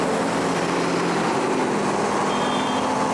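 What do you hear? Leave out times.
Diesel tractor engines running as tractors drive past close by one after another.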